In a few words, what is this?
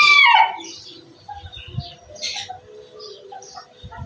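chicken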